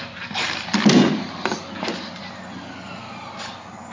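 The SUV's rear liftgate latch releasing with a single sharp thump about a second in, followed by a faint high hiss as the hatch lifts.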